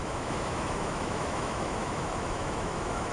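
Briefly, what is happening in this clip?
Missouri River floodwater pouring through all 14 open spillway gates of Gavins Point Dam and crashing into churning whitewater below, a record flood release: a loud, steady rushing roar.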